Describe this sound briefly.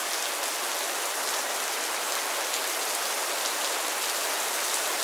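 Mild rain falling steadily on a roof and the ground: an even hiss of many small drops, without a break or a change in strength.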